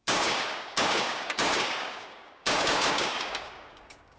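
Four unsuppressed shots from a 7.62x39 AR-15 rifle. The first three come about two-thirds of a second apart, and the fourth about a second later. Each shot is followed by a long echo that dies away.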